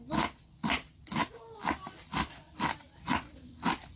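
Kitchen knife chopping curly lettuce on a wooden cutting board, in a steady rhythm of about two cuts a second.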